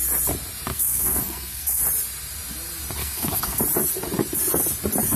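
Cardboard packaging and plastic wrap being handled as a twin-head car fan is unboxed: rustling, scraping and light knocks, with short bursts of hiss recurring about once a second.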